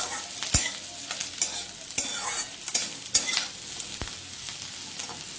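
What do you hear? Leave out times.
Chopped capsicum, carrot and green chilli sizzling in butter in a metal kadai while a spatula stirs and scrapes them round the pan in irregular strokes.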